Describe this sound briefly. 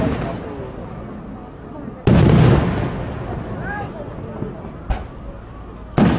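Aerial firework shells bursting.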